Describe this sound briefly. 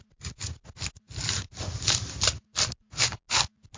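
Coconut husk being torn off on an upright pointed steel crowbar.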